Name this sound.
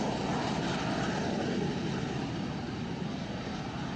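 jet engine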